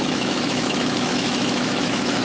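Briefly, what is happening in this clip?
Inboard engine of a classic wooden runabout idling steadily at the dock, a low, even running sound.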